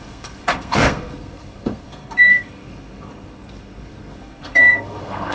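Microwave oven being set and started: a loud knock about half a second in, two short single beeps from the keypad a couple of seconds apart, then the oven starts running with a steady hum near the end.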